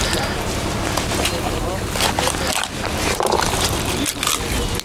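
Short clicks and scrapes of a fillet knife and gloved hands working a cod on a plastic cutting board, over a low steady rumble, with faint indistinct voices now and then.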